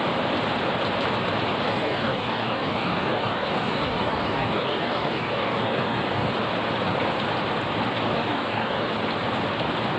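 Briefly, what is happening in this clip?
Heavy rain falling steadily on leaves and a wet paved yard: a dense, even hiss with no let-up.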